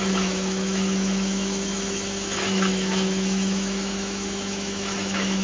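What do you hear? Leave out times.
Belt-driven corn cob grinder running, powered by an electric motor: a steady hum, with irregular knocks and crackles as corn cobs are broken up in it.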